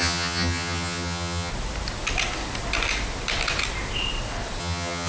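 Computer keyboard being typed on: short runs of key clicks, one early cluster and another about two seconds in, over a low steady hum.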